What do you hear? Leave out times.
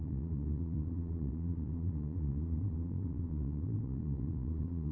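Cabin noise of a Boeing 737-800 airliner descending on approach: its CFM56-7B engines give a steady low drone over the rush of air past the fuselage, with two steady hums and no change in pitch or level.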